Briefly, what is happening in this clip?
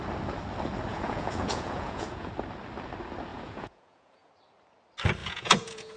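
Car driving.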